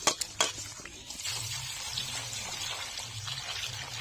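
A few clicks and scrapes of salted fish being rubbed against a steel bowl by hand, then, about a second in, water poured from above splashing steadily into the bowl over the fish.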